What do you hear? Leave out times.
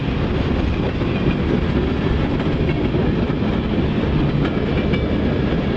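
CSX mixed freight train's cars (covered hoppers, centerbeam flatcars, boxcars) rolling past at steady speed: a continuous low rumble of steel wheels on rail with faint repeated clicks.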